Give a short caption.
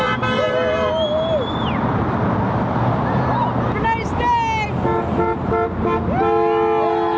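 Passing cars honking their horns again and again, in short and long blasts of different pitches, over steady traffic noise. People on the corner whoop and cheer between the honks.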